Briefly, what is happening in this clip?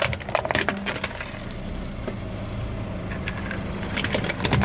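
Hard plastic toy truck cracking, snapping and crunching under a slowly rolling car tyre, in several bouts of dense sharp cracks with brief lulls between them.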